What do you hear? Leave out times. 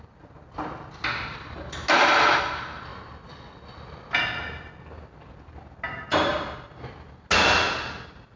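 Metal weight plates and hardware of a cable crossover machine clanking: about nine sharp metallic clanks at irregular intervals, each ringing briefly before it fades.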